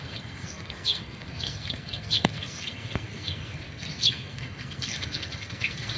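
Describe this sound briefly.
A puppy eating rice from a plate, with small wet chewing and smacking sounds, while birds chirp around it.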